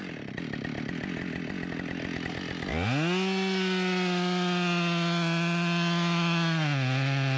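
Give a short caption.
Husqvarna 572XP two-stroke chainsaw cutting through a thick beech trunk.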